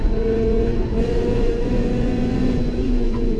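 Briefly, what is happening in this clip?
Honda Civic EG's B18C 1.8-litre DOHC VTEC four-cylinder engine running hard on a track lap, heard from inside the cabin.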